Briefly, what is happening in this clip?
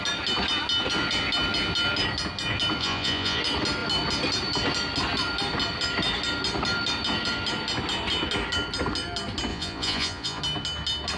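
Railroad crossing bell ringing in rapid, even strikes as a passing train's cars roll over the crossing, with the wheels clattering on the rails.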